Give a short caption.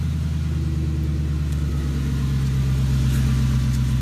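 Ford Mustang GT's 4.6-litre V8 idling through its worn-out Magnaflow mufflers.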